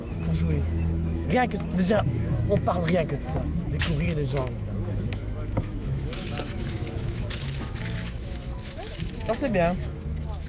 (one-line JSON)
{"date": "2011-06-04 16:27:00", "description": "Brussels, Place de Moscou, Real Democracy Now Camp, the kitchen", "latitude": "50.83", "longitude": "4.35", "timezone": "Europe/Brussels"}